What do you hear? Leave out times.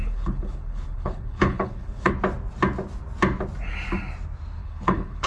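Steel suspension parts knocking and scraping as the front steering knuckle and hub are wiggled by hand to line the strut up with the spindle.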